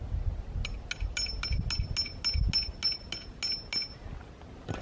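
A tent stake being hammered into hard ground: about a dozen quick, ringing strikes, about four a second, lasting about three seconds, followed by a couple of softer knocks near the end.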